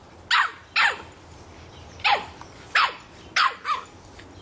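3½-month-old Boston Terrier puppy barking at a soccer ball: six short, sharp, high yaps at uneven gaps of half a second to a second, each dropping in pitch, the last one weaker.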